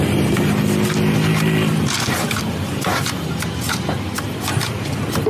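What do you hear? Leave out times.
Steel mason's trowel scraping and tapping against a metal mortar pan and the block wall as cement mortar is scooped and thrown on: a string of short clicks and scrapes.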